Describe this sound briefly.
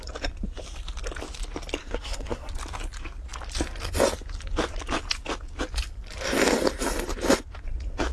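Close-miked mukbang eating sounds: wet chewing and crunching of sauce-marinated eggs, with sauce squelching and plastic gloves crinkling as gloved hands work in the bowl, in a dense run of small clicks and crackles with a few louder bursts. A steady low hum lies under it.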